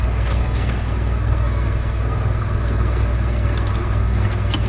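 A splash of white wine vinegar poured faintly from a glass bottle into a small metal saucepan, over a steady low hum. A couple of light clicks of the bottle and its cap come near the end.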